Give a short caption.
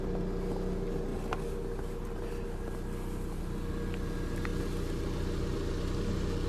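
Car engine idling steadily, with a low hum and a few faint clicks over it.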